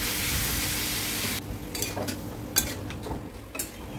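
Chicken keema and masala sizzling in an aluminium kadai while a metal spatula stirs it. The sizzle cuts off suddenly about one and a half seconds in, leaving a handful of separate scrapes and knocks of the spatula against the pan.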